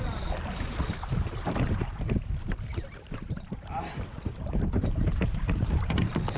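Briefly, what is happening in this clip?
Wind buffeting the microphone and water splashing around a sea fishing kayak, with faint indistinct voices.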